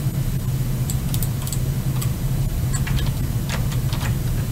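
Sparse, irregular light clicks from a computer mouse and keyboard being worked, over a steady low hum.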